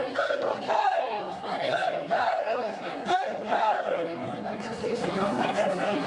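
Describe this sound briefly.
Crowd chatter: many people talking and calling out over one another at once in a packed hall.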